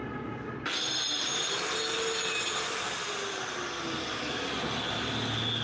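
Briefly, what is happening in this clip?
Small handheld electric circular saw cutting a laminated wooden board.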